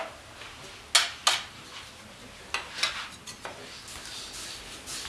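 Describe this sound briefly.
Dough being cut and portioned by hand on a bakery work table: irregular knocks and a few short scrapes.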